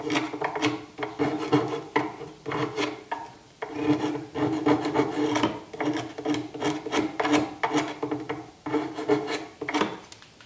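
A thin metal blade scraping along the freshly router-cut threads of a large wooden screw, clearing out the fluffy torn wood fibres. It goes in quick repeated strokes, about two or three a second, which stop about nine and a half seconds in.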